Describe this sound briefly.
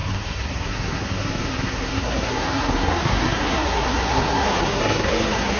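Busy road traffic: vehicle engines running steadily.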